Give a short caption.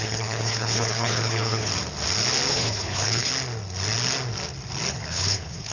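Demolition derby car engines revving hard, their pitch rising and falling over and over.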